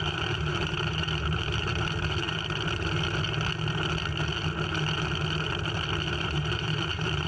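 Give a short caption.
Steady loud rushing and whirring of a flying-fox trolley running along its cable at speed, with wind on the trolley-mounted camera's microphone. The noise holds evenly throughout, without a break.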